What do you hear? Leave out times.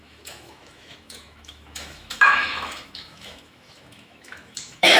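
Light clinks and knocks of steel tumblers, plates and bowls handled during a meal, with small eating noises.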